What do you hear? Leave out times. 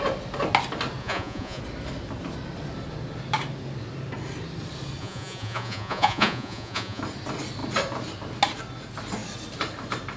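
Small metal putty knife scraping and tapping as plaster filler is spread and smoothed along a gypsum ceiling moulding.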